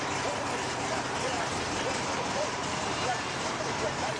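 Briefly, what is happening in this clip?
Touring motorcycle's engine running steadily at idle in neutral, with indistinct voices in the background.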